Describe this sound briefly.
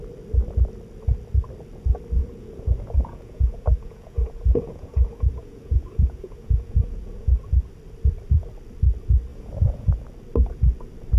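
Underwater sound in a swimming pool.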